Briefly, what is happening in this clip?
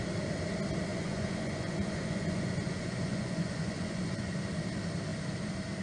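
Swiwin 170B model jet turbine heard from on board the jet, a high steady whine over a dense rush of noise.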